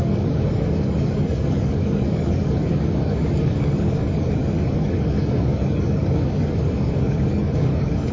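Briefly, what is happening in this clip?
Loud, steady low roar of a Boeing 777 in flight, heard from inside the cabin beside its failed engine, which is burning with its cowling torn away.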